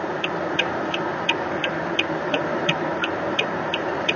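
Steady road and engine noise inside a moving car, with a light, regular ticking about three times a second.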